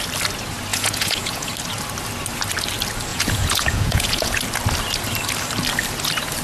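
Bare hands scooping and slapping wet mud and muddy water: irregular wet splats and squelches, the loudest about four seconds in.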